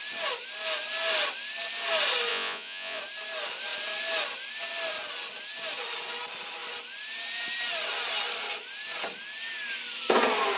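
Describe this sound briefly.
Angle grinder with a stainless-rated wheel grinding the heads off rusted truck-bed bolts: a harsh grinding hiss, the motor's whine sagging under load and climbing back again and again.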